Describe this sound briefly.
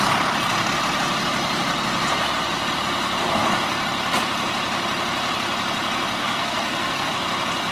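1999 Crane Carrier garbage truck idling steadily while parked, with several short hisses of air release scattered through.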